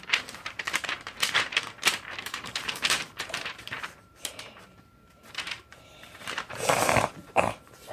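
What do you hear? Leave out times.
Paper pages of lined notebooks being handled and turned.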